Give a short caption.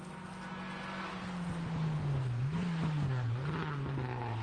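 Rally car engine at full stage pace. The revs fall and rise through downshifts into a slow bend.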